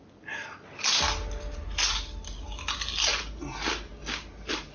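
A man biting into and chewing the Paqui One Chip Challenge tortilla chip. The crisp crunches start about a second in and come quickly, roughly three a second.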